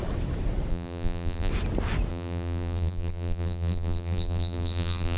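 A bird singing a quick run of about a dozen short, high notes, some five a second, starting about three seconds in and lasting about two seconds, over a low steady rumble.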